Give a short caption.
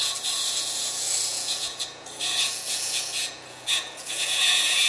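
Parting tool cutting a depth stop into wood turning on a lathe: a steady scraping hiss, broken by several brief pauses, over the lathe's steady low hum.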